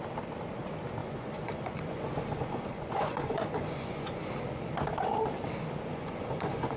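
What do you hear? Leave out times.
Small plastic clicks, taps and rattles of hands fitting plastic motor covers onto the arms of a SYMA X8C quadcopter's plastic frame. The clicks come irregularly.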